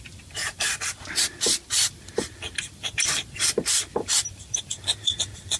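Aerosol carburettor cleaner sprayed in a string of short squirts into a small plastic Briggs & Stratton lawnmower carburettor, flushing it out; quicker, smaller clicks and rustles come in near the end.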